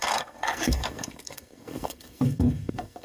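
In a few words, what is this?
cordless driver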